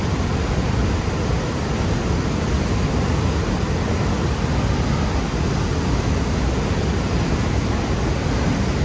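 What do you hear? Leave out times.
Sunwapta Falls: a large volume of river water crashing over the falls and churning through the rapids above them, a loud, steady rushing.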